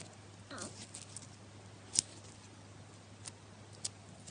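Clear slime squeezed and folded in the hands, giving faint, scattered clicks and pops as air pockets in it burst, about eight in all, one sharper pop a little past two seconds in.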